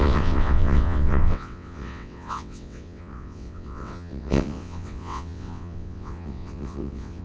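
Wind buffeting the microphone on open water for the first second and a half, cutting off abruptly. After that come quiet water sounds as a paddle strokes through shallow water beside a stand-up paddle board, with a single sharp knock about four and a half seconds in.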